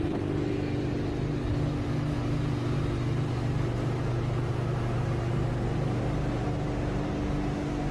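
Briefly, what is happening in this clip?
AUTEC AES-260 in-bay automatic car wash running, heard from inside the car.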